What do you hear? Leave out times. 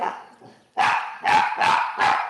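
Toy poodle barking angrily.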